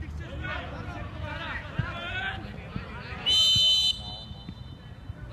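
A referee's whistle blown once in a short, sharp blast about three and a half seconds in, the loudest sound here, over voices shouting on the pitch.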